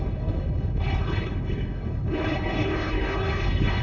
Ghayt Al Adah, Abdeen, Al-Qahira, Ägypten - Kobri Al Azhar Traffic Jam
Recorded on may 1st 2012 about 1.30pm. Sitting in a cab within traffic jam. Honking, motorcycle driving between the cars, running engine of the cab. Zoom H4N internal mircrophones.